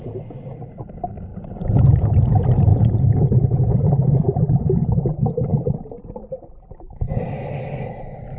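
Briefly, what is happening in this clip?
Scuba diver breathing through a regulator underwater: a short hiss on each inhale.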